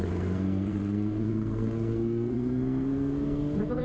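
BMW S1000RR inline-four superbike engine pulling under steady acceleration, its note rising slowly as speed climbs, with wind noise over the microphone.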